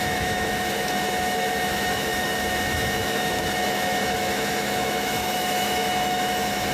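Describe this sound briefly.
A fire engine running its water pump at a steady speed, a continuous machine noise with a steady whine over it.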